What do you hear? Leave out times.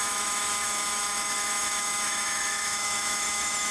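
Small CNC router spindle running with a steady high whine made of several tones while its bit carves a white foam block.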